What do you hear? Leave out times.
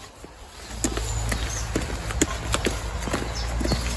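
Small birds singing in short, high chirping phrases, several times over.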